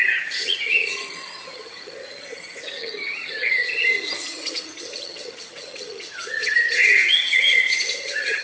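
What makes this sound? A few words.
songbird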